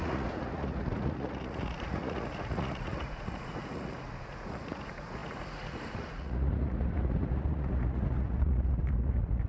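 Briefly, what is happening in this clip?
Motorcycle engine running, with heavy wind noise on the microphone.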